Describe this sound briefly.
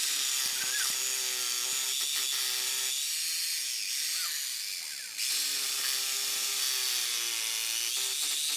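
Corded rotary hammer drill boring into a cement-rendered arch.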